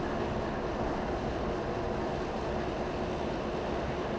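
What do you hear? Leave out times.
BNSF diesel-electric locomotives running with a steady engine hum.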